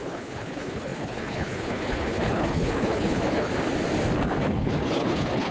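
Ocean surf breaking and washing up the beach, a steady rushing noise, with wind buffeting the microphone.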